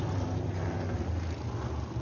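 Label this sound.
race car engine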